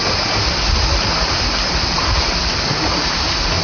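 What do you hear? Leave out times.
Canyon stream water flowing steadily, with a steady high hiss and a few soft low knocks.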